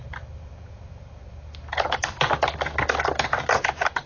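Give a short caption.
Typing on a computer keyboard: three runs of rapid keystrokes with short pauses between them.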